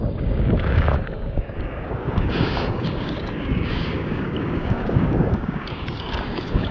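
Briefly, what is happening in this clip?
Choppy seawater sloshing and splashing right at the waterline, with irregular splashes and wind buffeting the microphone.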